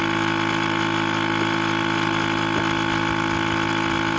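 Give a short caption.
Steady electrical buzz from a 2006 Ford F-250 6.0 diesel with the key on and the engine not running.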